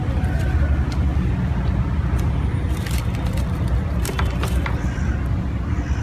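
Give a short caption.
Steady low rumble of street traffic.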